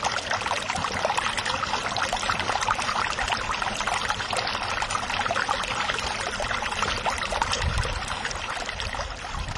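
Water splashing and trickling: a dense hiss full of small crackles that fades out over the last two seconds.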